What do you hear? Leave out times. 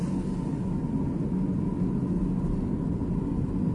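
Steady road and engine rumble heard from inside a moving vehicle.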